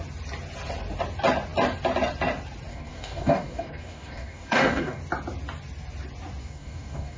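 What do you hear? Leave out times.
A stainless saucepan knocking and scraping against a plastic blender jar as the cooked chipotle sauce mixture is emptied into it: a series of separate clinks and knocks.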